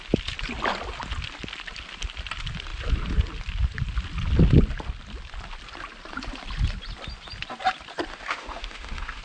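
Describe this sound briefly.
Canoe paddling: irregular splashes and drips of water off the paddle blade.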